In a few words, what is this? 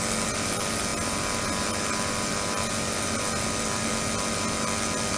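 ultrasonic cleaner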